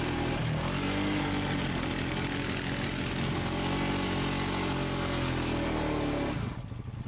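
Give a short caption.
Honda ATV engines running close by and revving, the engine pitch rising and falling several times as the throttle is worked.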